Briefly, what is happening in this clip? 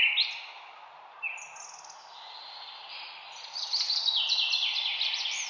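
Several songbirds singing and calling over one another: quick chirps, trills and sweeping whistles, one phrase after another with short gaps, over a steady low background hiss.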